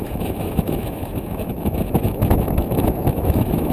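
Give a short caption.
Wind buffeting an action camera's microphone: a loud, gusting low rumble that rises and falls throughout.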